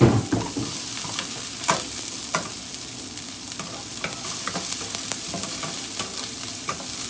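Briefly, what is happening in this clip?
Sliced onion, garlic and spring onion sizzling in hot olive oil in a frying pan, stirred with a wooden spoon that clicks and scrapes against the pan.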